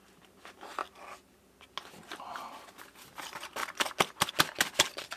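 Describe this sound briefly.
Packaging handled and unwrapped by hand: light paper rustling.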